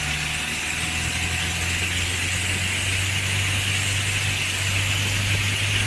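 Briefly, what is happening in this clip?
Small motorboat's engine running steadily under way, with a loud hiss of wind and water.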